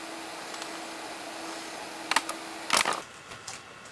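Steady videotape hiss with a low, even hum, broken by two sharp clicks about two and two and a half seconds in. After the second click the hum stops and the hiss is quieter, as the recording gives way to tape noise.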